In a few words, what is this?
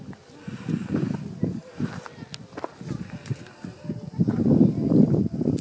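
farm animal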